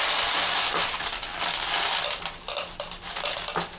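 Dry cat-food kibble rattling as it pours out of a large plastic water jug into a plastic bowl, loudest in the first couple of seconds and thinning out after, with the thin plastic of the jug crinkling as it is tilted.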